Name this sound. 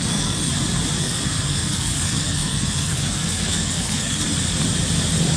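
vehicle engine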